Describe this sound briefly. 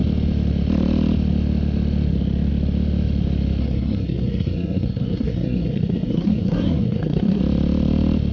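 Dirt bike engines running and revving as they are ridden over rough ground. The engine note rises and falls with the throttle, with occasional knocks and clatter from the bumps.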